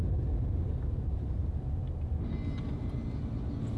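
Low, steady rumble of a car driving on a road.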